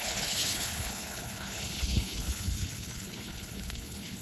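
Salted butter sizzling and bubbling as it melts in a stainless steel saucepan on a pan that is a little too hot, the sizzle slowly dying down. A couple of soft knocks about two seconds in.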